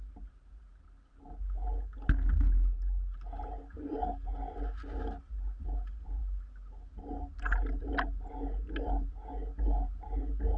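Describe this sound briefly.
Choppy lake water sloshing and gurgling against a camera riding at the waterline, over a steady low rumble of wind and water buffeting.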